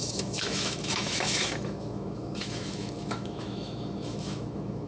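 A paper pamphlet being picked up off a countertop and moved, rustling and crinkling for a little over a second near the start, with a few light clicks. A faint steady hum underneath.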